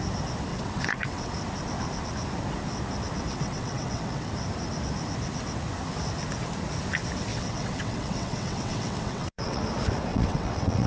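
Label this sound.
insect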